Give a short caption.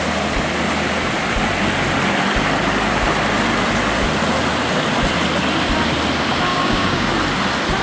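Steady rushing of a valley stream's flowing water.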